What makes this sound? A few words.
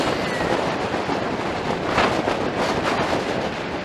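wind noise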